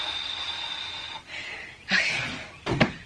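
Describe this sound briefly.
A long breathy exhale from someone out of breath after heavy lifting.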